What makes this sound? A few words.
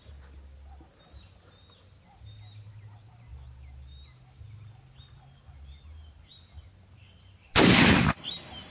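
rifle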